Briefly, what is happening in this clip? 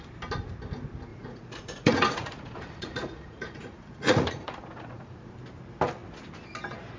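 HYTILE manual roof tile cutter's chisel and wheel biting into a concrete roof tile.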